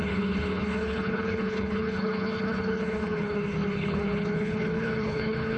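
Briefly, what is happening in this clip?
Multicopter's electric motors and propellers whining steadily, heard close up through the aircraft's own camera, several tones wavering slightly in pitch as it holds position in flight.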